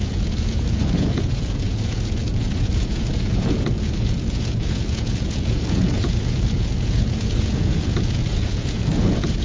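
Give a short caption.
Heavy rain beating on a car as it drives, over a steady low rumble of engine and road.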